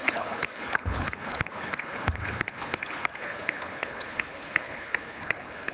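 Spectators applauding, with a few sharp single claps standing out. Later on the claps fall into a steady beat of about three a second, and the applause slowly dies down.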